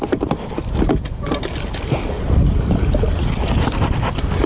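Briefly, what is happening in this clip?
Wind rumbling on the microphone over water sloshing against an inflatable boat's hull.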